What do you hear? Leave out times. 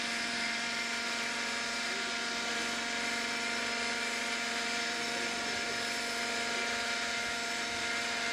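Radio-controlled scale model Eurocopter Tiger helicopter hovering, its motor and rotors giving a loud, steady whine with several held tones over a hiss.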